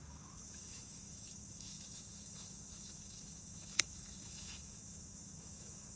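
Harvest shears snipping through a cucumber stem once, a single sharp click a little past the middle. Behind it, a steady high chirring of insects.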